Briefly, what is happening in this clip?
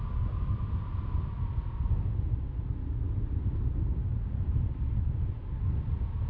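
Airflow buffeting an action camera's microphone in paraglider flight: a loud, steady low rumble.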